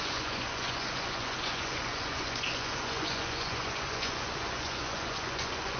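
Pork belly sizzling on the grill plate of an electric steamboat grill, a steady crackling hiss, with a few light clicks and taps from chopsticks and spoon, the most noticeable one near the end.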